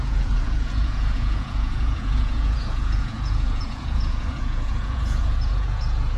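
Low steady outdoor rumble picked up by a handheld phone microphone. From about halfway in, a small bird chirps repeatedly, about two or three short high chirps a second.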